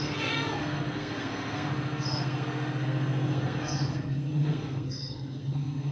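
A steady low droning hum, with a short high bird chirp about every second and a half and one quick falling call just after the start.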